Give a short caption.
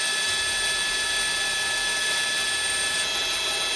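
Helicopter turbine and rotor noise heard from aboard, a steady rush with several high, constant whining tones.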